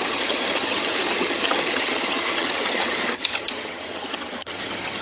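BW-100 aerosol contact cleaner hissing as it is sprayed onto a vintage TV's circuit board contacts to revive them. A short cluster of sharp clicks comes a little past halfway.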